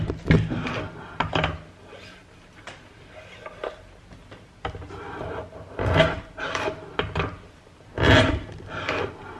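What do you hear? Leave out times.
Lever-operated corner-rounding punch press cutting the corners off printed card pin backing cards.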